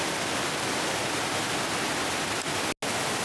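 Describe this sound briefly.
Steady loud rush of a mountain torrent, the Hammersbach, pouring through a narrow rock gorge.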